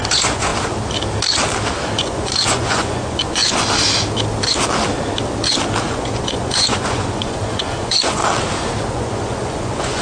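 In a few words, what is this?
hand handling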